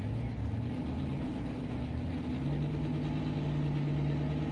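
Pickup truck engine in a stock-class truck pull running hard, its pitch stepping up about two and a half seconds in and then holding steady at high revs.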